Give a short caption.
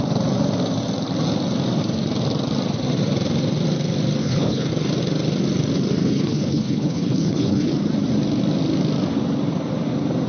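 Several 5 hp Briggs & Stratton single-cylinder go-kart engines running together as the karts lap the dirt oval, a steady drone that swells a little as the pack comes round.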